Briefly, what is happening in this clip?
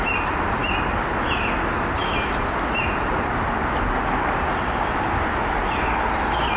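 Small birds calling over a steady outdoor noise.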